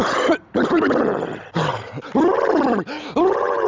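A young man's voice making a loud series of about six wordless, drawn-out vocal sounds. The pitch of each one rises and falls, with short breaks between them.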